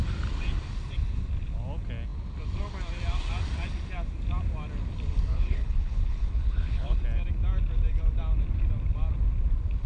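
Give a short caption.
Wind buffeting the microphone in a heavy, uneven rumble, over small waves washing onto the shore.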